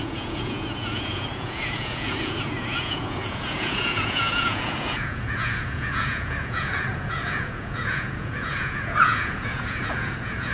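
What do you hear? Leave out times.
Crows cawing.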